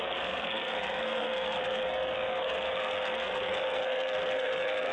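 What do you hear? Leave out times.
Homemade electric grain grinder running steadily while grinding dried corn kernels into meal: a constant motor whine over a dense grinding rattle.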